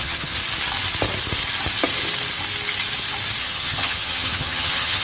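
Sliced shallots tipped into hot oil in a pan, sizzling with a steady hiss, with a few faint ticks.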